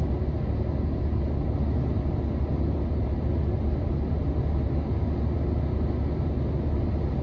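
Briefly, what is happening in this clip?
Steady low rumble of road and engine noise heard inside a car moving at highway speed, even throughout.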